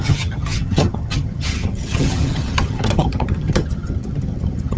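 Light, irregular clicks and taps, with a sharper knock about three seconds in.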